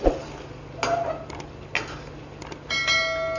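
A perforated steel ladle scraping and knocking in a stainless steel kadai of thick mutton fry, about four strokes roughly a second apart. Near the end a bell-like ringing tone sounds for about a second, followed by a sharp metal knock.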